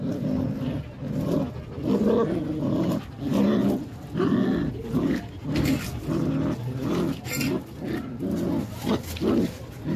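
Belgian Malinois puppies growling in play as they pull at a tug toy, in short rough bursts that follow one another every half second or so.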